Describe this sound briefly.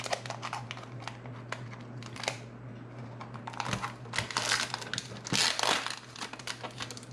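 Clear plastic wrap crinkling and rustling in irregular bursts as it is peeled off a pack of paper planner inserts.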